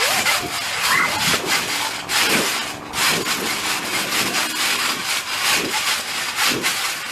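Kids bouncing on a trampoline mat covered in Orbeez water beads: an irregular run of rasping, rustling strokes, several a second, as feet land and the beads scatter across the mat.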